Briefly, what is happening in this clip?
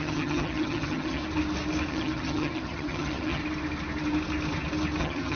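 Large toolchanger 3D printer printing at high speed: its motors give a steady hum with a fast, jittery buzz from the print head's rapid short moves, without let-up.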